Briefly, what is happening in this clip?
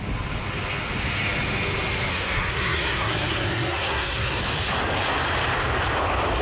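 Airbus A321 jet airliner taking off.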